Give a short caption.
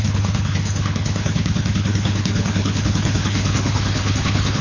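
Honda Magna 250's V-twin engine running through slash-cut exhaust pipes.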